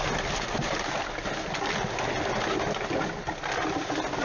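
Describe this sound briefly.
Plastic rubbish bags rustling and crinkling as a gloved hand pulls at and rummages through them, with scattered clicks and knocks from the rubbish inside shifting.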